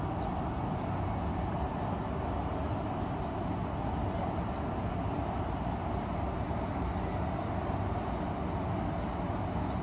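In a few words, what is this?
city ambience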